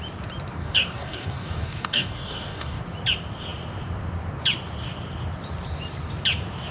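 Small birds calling: short, high chirps that slide downward, about one every second or so, with brief higher notes between them, over a steady low outdoor rumble.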